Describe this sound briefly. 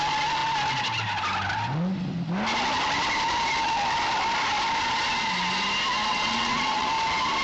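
Car tyres squealing loudly and steadily as the car slides in smoking circles, with the engine held at high revs underneath.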